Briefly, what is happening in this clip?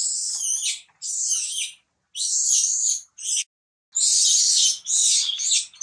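Infant macaque screaming in distress.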